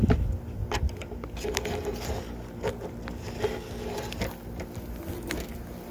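Rubber motor of a free-flight model plane being wound with a hand winder: scattered clicks and crackles with short creaks, over a low rumble of wind on the microphone.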